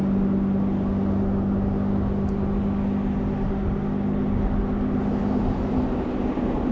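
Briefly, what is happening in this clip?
Road traffic passing close by in the next lane, several vehicles swelling up and fading away in turn, over steady wind rush and a low steady hum heard from a bicycle moving at about 20 mph.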